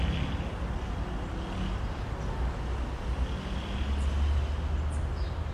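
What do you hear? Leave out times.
Steady low rumble of city traffic, with a few faint ticks.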